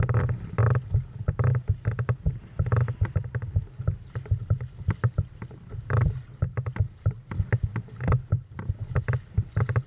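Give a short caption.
Water slapping and splashing against the hull of a kayak moving through choppy sea.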